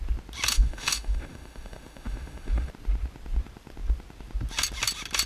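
Airsoft rifle firing sharp snapping shots: two about half a second in, then a rapid run of shots from about four and a half seconds in to the end.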